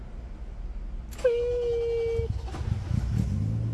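BMW car engine being started warm: a steady starter whine for about a second, then the engine catches, rises briefly and settles into a steady low idle burble.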